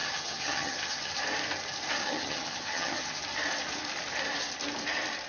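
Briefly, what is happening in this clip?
Ballast stones running out of a hopper wagon onto the track, a steady hissing rattle.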